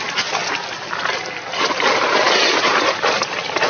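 Rustling and light crackling, as of dry leaf litter, with many small clicks and a louder rustle about two seconds in. No monkey calls are heard.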